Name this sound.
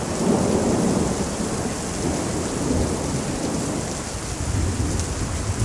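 thunderstorm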